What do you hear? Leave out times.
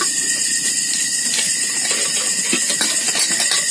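Steady high hiss with a faint high tone underneath, broken by scattered light clicks and clinks of spoons and dishes as people eat at a table.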